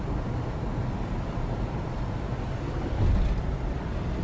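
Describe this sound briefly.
Steady road and engine noise of a moving car heard from inside the cabin, a low rumble.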